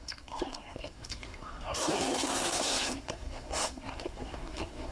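Mouth sounds of eating a spicy oyster salad with leafy greens: crunchy chewing and small clicks, with one loud slurp about two seconds in that lasts about a second as the greens are drawn in.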